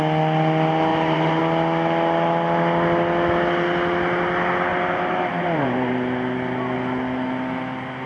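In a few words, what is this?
car engine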